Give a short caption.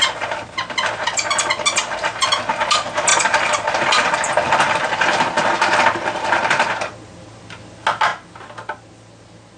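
Hand-cranked plastic ramen noodle maker being turned, its gears and rollers rattling and clicking quickly as a sheet of dough is rolled through.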